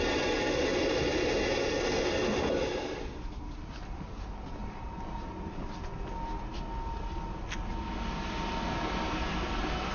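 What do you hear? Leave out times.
Inside an Odakyu Romancecar express train on the move: a steady rumble of wheels on the rails.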